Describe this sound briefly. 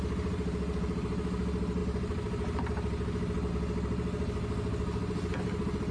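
Outrigger fishing boat's engine running steadily while under way: a loud, even drone that holds one pace throughout.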